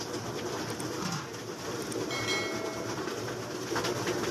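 Steady, loud market din with no clear voices, and a short high-pitched tone a little past halfway.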